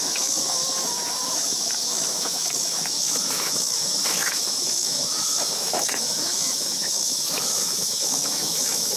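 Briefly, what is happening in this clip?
A pig chewing sweet potato, with scattered short crunches and clicks, over a steady high-pitched hiss in the background.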